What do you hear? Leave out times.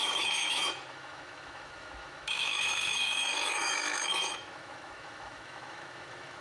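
Bench grinder's stone wheel grinding the steel blade of a meat cleaver made from leaf spring.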